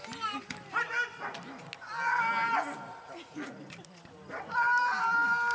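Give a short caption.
Doberman vocalising while gripping a padded bite suit: shorter cries.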